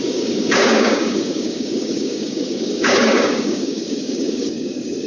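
Two heavy knocks about two seconds apart, each dying away over about a second, over a steady hiss of recording noise: the knocks said to have been captured at night beside the mummy.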